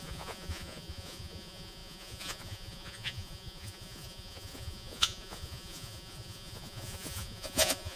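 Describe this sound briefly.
Camp gear being handled: irregular clicks, light metallic clinks and rustling.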